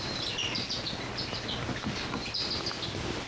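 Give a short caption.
Cockatiel chicks begging while being fed.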